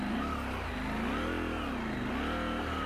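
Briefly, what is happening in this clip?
Adventure motorcycle engine revving up and down over rough, washed-out trail.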